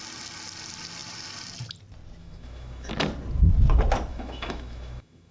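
Water running steadily, like a tap, for about two seconds, then stopping sharply. A low hum follows with a few sharp clicks and knocks, and the sound cuts off abruptly near the end.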